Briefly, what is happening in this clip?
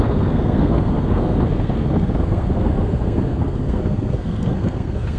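Heavy wind noise on the microphone from riding at speed, over the low running of a BMW R1100RT's air/oil-cooled boxer twin.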